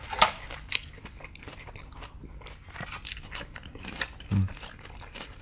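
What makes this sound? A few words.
chewing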